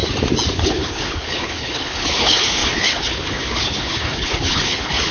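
Pigeons flapping their wings as they fly up to and land on an outstretched hand holding food, a fluttering of wingbeats that is busiest about halfway through.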